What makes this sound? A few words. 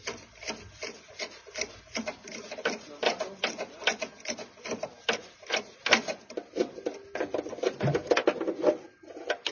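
ratchet wrench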